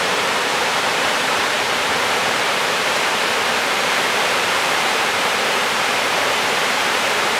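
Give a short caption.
A tall waterfall with a drop of about 21 m, its falling water rushing loudly and steadily.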